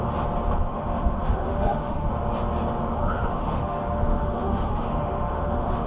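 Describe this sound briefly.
A steady low rumble with a constant hum, over faint children's voices and light clicks from kids bouncing on a backyard trampoline.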